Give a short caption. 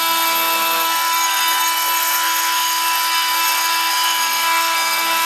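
Rockwell Sonicrafter oscillating multi-tool switching on and running with a steady high whine as its blade cuts through quarter-inch-wall acrylic tube.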